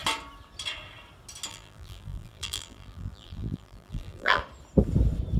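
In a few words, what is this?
puppy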